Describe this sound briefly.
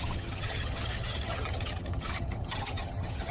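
Steady low rumble of wind on the microphone.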